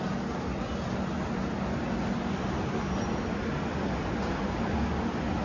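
Railway station ambience: a steady low machine hum and rumble, with no single event standing out.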